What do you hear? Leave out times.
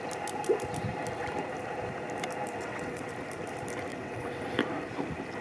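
Water dripping and lapping around a kayak between paddle strokes, faint.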